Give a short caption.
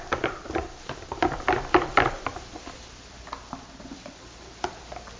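Silicone-coated wire whisk stirring dissolved gelatin into a thick strawberry cream in a glass bowl, with soft repeated scrapes and clicks against the glass.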